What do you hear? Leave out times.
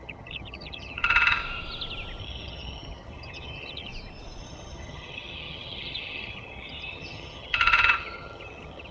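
Several wild songbirds singing and calling.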